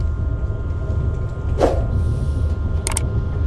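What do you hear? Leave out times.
Steady low vehicle rumble.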